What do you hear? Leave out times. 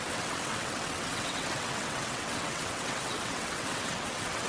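Waterfall pouring into a pool: a steady, even rush of falling water with no breaks or changes.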